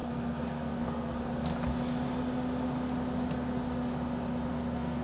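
A handful of separate sharp clicks from working a computer, spread a second or two apart, over a steady low electrical hum.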